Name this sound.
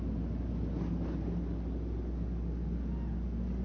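race cars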